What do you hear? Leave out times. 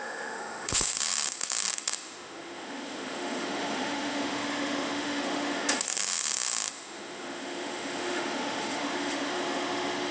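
Gas-shielded MIG welder tack-welding a butt joint in thin steel body panel.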